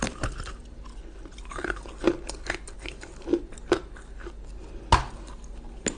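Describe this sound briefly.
Close-miked chewing of dry loess clay.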